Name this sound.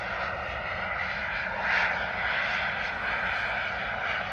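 model jet turbine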